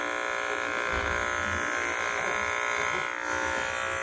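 Electric pet clippers buzzing steadily as they trim a very young poodle puppy's fur, briefly louder a little past three seconds in.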